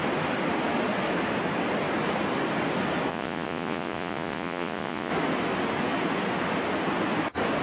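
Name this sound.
stream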